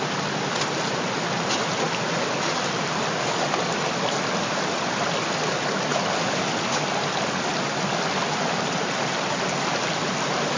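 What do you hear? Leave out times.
Steady rushing noise of shallow floodwater flowing fast across a path and lawn.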